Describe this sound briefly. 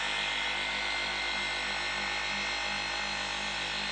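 Flex XFE 7-15 150 random orbital polisher running at a steady speed on setting four, its foam pad pressed against a car's painted panel: an even motor whine with the pad rubbing. Under the pressure the machine holds its speed without bogging down.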